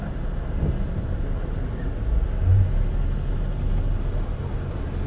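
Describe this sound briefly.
Steady low rumble of a car's engine and tyres heard from inside the cabin while driving in city traffic.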